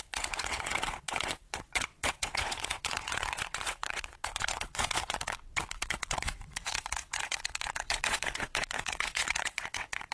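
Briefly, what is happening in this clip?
Small plastic Rubik's cube handled and twisted close to the microphone: quick, irregular clicking and clattering of its turning layers, with a few brief pauses.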